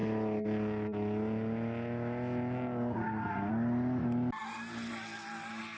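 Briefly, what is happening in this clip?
Drift cars sliding sideways, their engines revving hard with the pitch rising and falling, and their rear tyres squealing and skidding.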